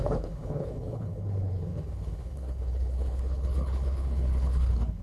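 Supercharged 6.2-litre V8 of a 1000 whp Jeep Grand Cherokee Trackhawk on a cold start, heard from its exhaust. It opens with the tail of a loud rev, settles to a steady low idle, and cuts off about four and a half seconds in.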